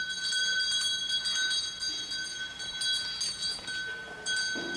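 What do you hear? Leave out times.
Small bells jingling: a steady, shimmering ring of several high tones that pulses rapidly and starts suddenly.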